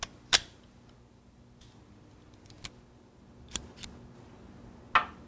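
Revolver being handled: a few sharp metallic clicks spaced irregularly, over a faint steady hum.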